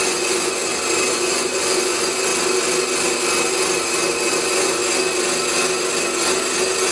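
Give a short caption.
Wabeco D6000 bench lathe running at constant speed while taking a facing cut across a 250 mm faceplate: a steady machine whine with the noise of the cut, unchanging throughout.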